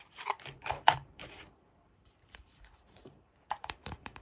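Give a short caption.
Hard plastic toy wagon parts being handled and pressed together: irregular clusters of clicks, taps and scrapes, with short pauses between them.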